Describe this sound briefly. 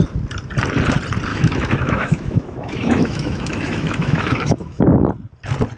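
Mountain bike ridden fast down a dirt trail: knobby tyres rushing and skidding over packed dirt while the bike rattles over bumps, with wind buffeting the camera microphone.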